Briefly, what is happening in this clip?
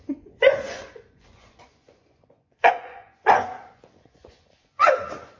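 A dog barking.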